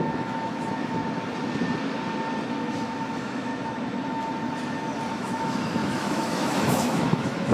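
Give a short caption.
A city tram running along street rails, heard from inside: a steady running noise with a thin steady whine and scattered clicks from the track.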